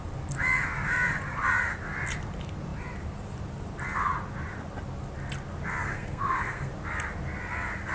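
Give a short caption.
Crows cawing again and again, many short calls coming in quick runs with brief gaps between them.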